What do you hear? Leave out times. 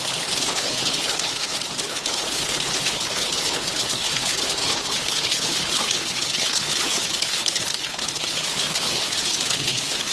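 Heavy storm rain, perhaps with hail, beating steadily and densely on a car's roof and windscreen, heard from inside the car.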